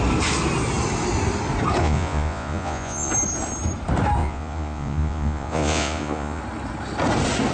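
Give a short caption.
Mack split-body garbage truck at work: the diesel engine runs and swells in level as the Labrie hydraulic side arm grabs, lifts and dumps a trash cart, with repeated sharp clanks and knocks from the arm and cart against the hopper. Two short high squeals come through over the top.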